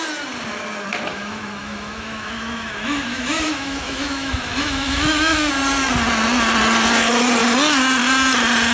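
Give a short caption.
Small two-stroke glow (nitro) engine of a 1/10 on-road RC car running on a test drive after service for a seized engine, settling to a steady buzz between repeated bursts of revving up and down as the car drives past. The revs rise and fall several times.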